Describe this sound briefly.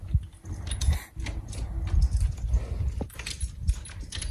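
Metal chains, rings and buckles on a mule's leather work harness jingling and clinking as the harness is unbuckled and taken off, with scattered knocks throughout.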